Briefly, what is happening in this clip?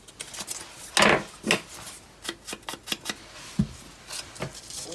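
Paper being handled close up: soft rustling, crinkling and small taps of paper strips in the hands.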